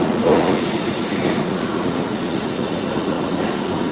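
Nankai 7100-series electric train moving slowly along the platform: a steady rumble of steel wheels on the rails with light clatter.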